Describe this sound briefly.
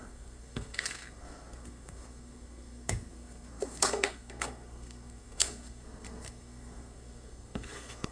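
Small Lego Technic plastic parts clicking and rattling as they are handled and pressed together by hand: scattered sharp clicks and short bursts of scraping clatter.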